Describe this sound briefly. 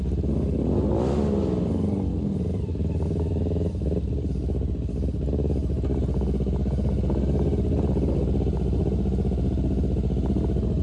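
A vehicle engine running under way.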